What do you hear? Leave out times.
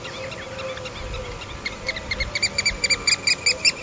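Eurasian oystercatchers piping.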